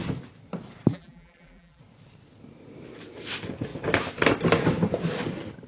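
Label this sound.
plastic bag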